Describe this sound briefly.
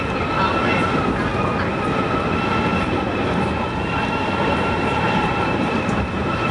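Metra commuter train running at speed, heard from inside the cab car.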